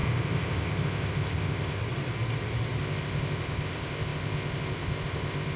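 A steady low engine rumble at idle, heard from inside a stopped car's cabin, with no change in pitch or level.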